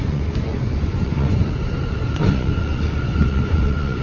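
Steady low rumble of a subway train out of sight, with a faint thin whine coming in about a second in.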